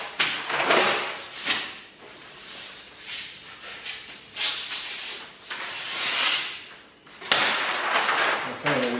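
Heavy brown kraft paper being slit with a long knife and then handled: a series of loud papery swishes and rustles as the blade runs through the sheet and the cut strips are slid and lifted off the table.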